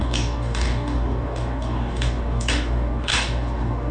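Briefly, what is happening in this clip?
Clear adhesive tape being pulled and torn while taping string to paper: a series of short crackly rips.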